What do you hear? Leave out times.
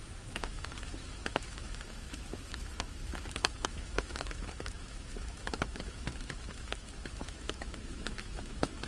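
Steady rain falling, with many scattered sharp drops striking close by over a low, steady rumble.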